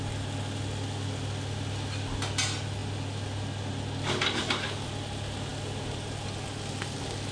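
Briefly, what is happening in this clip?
Steady low hum of kitchen ventilation over onions sizzling in a frying pan on a gas burner.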